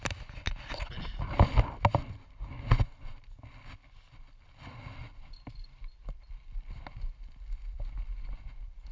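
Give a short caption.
Chain-link fence rattling and clanking as it is handled and climbed, mixed with footsteps and rustling in dry fallen leaves.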